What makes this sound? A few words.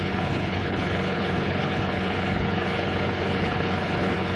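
motorboat engine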